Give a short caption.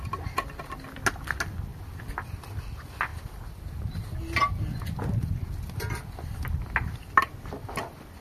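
Scattered sharp knocks, clinks and scrapes of hand masonry work: concrete blocks being set and mortar worked with a trowel in a metal basin.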